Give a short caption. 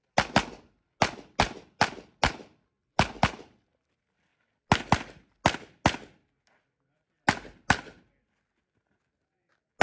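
Pistol shots fired in quick strings of two to six with short pauses between, as shooters work through a practical shooting course.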